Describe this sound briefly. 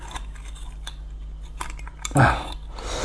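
Metal fork clicking and scraping against the hard inside of a ramose murex (thousand-hand conch) shell in short irregular strokes as the meat is pried out.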